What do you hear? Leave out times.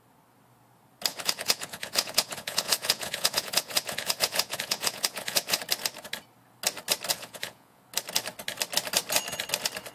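Royal Quiet De Luxe manual typewriter being typed on.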